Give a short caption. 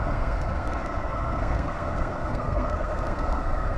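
Electric bike's motor whining at a steady pitch while riding a dirt trail, over a heavy low rumble of wind on the microphone and tyres on the ground.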